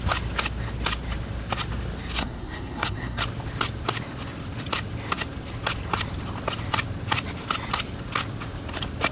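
Knife cutting cherry tomatoes on a plastic plate: the blade taps the plate in sharp, irregular clicks, about two or three a second.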